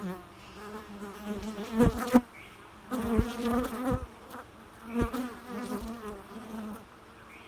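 Honey bees buzzing around a hive entrance, the buzz swelling and fading as individual bees fly close past and away several times.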